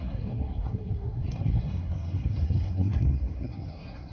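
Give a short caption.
Outdoor ambience: a steady low rumble with birds chirping on and off, and a few sharp clicks and knocks.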